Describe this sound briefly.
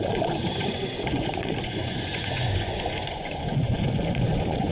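Scuba diver breathing through a regulator, heard underwater through a GoPro housing.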